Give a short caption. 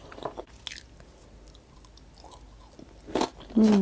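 Close-miked chewing and biting of crunchy food, including a bite of crisp Japanese cucumber, with a few sharp crunches standing out.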